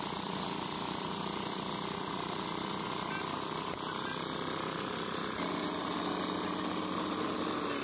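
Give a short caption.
Small engine of a rice threshing machine running steadily, its pitch wavering up and down as it takes load.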